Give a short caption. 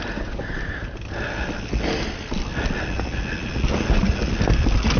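Mountain bike riding fast down a dirt trail, with wind rushing on the microphone, tyres rolling over rough ground, and the bike rattling and knocking over bumps.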